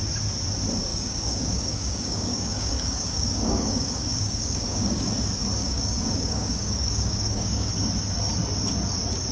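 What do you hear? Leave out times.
Steady high-pitched insect chorus, one unbroken trill, over a low background rumble, with a few faint clicks.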